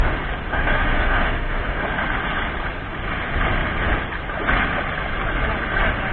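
Water splashing and sloshing as people wade and throw buckets of water over bathing elephants, with faint voices in the background.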